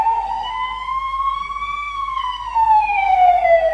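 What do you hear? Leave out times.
Emergency-vehicle siren in a slow wail.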